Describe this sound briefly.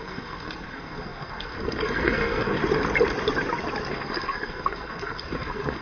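Scuba diver breathing through a regulator, heard through a GoPro camera's underwater housing.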